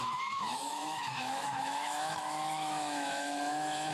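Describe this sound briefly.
BMW E30 hillclimb car driven hard through bends. The engine revs climb and drop sharply several times as the driver lifts and changes gear, with tyres squealing as the car slides through the corners.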